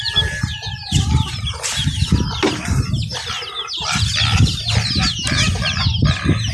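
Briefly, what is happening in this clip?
Chickens clucking.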